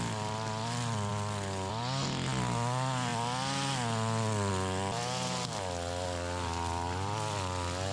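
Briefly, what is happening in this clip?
Gas string trimmer (weed whacker) running while cutting tall grass and weeds, its engine speed rising and falling again and again as the throttle is worked.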